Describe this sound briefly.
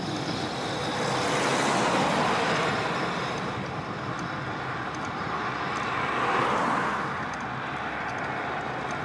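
Motor traffic on a main road passing close by: one car after another swells up and fades away, about eight pass-bys in all, over a steady hum of tyres on asphalt.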